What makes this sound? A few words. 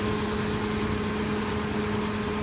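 combine harvester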